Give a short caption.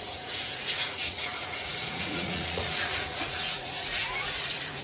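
Steady hiss and low hum of shoe-making machinery.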